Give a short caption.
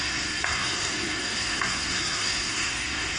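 Small metal screws and an Allen key clinking on a hard floor: a few light ticks.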